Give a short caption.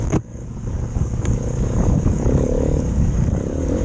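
Off-road motorcycle engine running on a dirt trail, its note rising and falling with the throttle, over a steady wind hiss on the microphone.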